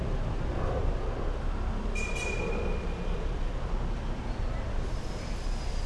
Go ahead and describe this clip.
Soundscapes > Urban
SEA Airport: International Arrivals
Approaching the international arrivals pickup area at the Seattle-Tacoma International Airport (SeaTac). Recorded on Zoom F3 with stereo SO.1 omni mics clipped to open moon roof of car. Can hear ambient airport sounds of planes, cars, birds, and people talking.
field-recording, urban, airport, ambient